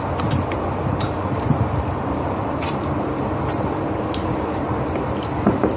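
Eating sounds of a person eating fried fish with the fingers: scattered wet lip smacks and finger-sucking clicks over a steady background hiss, with a quick run of louder squeaky smacks about five seconds in.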